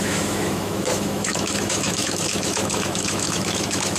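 A run of quick, irregular light clicks and taps from a hand handling a small glass bottle of vanilla extract with a plastic cap. The clicks begin about a second in.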